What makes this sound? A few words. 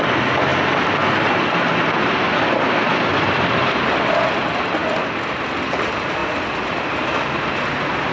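traffic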